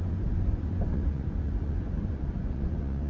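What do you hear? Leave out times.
Steady low road hum of a car cruising on a highway: tyre and engine noise heard from inside the vehicle.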